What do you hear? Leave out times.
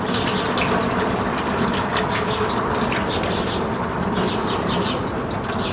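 Bleach-and-water solution pouring from a plastic gallon jug over a wooden birdhouse and splashing down into a galvanized metal washtub, a steady run of splashing.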